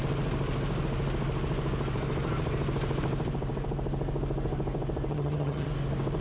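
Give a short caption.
Helicopter in flight: the steady drone of its engine and rotor, with a strong low hum that holds unchanged.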